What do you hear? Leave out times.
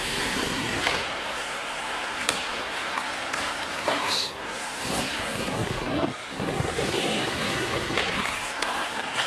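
Ice skate blades scraping and carving on rink ice as a hockey player skates.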